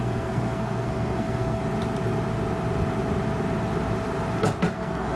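Steady background hum with a constant tone, and near the end two sharp clicks in quick succession as a smartphone's small circuit board and its connector are pressed and snapped into the plastic frame.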